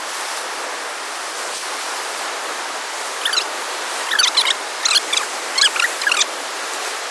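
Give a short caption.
Steady wash of ocean surf breaking on the beach. It sounds thin, with no low rumble.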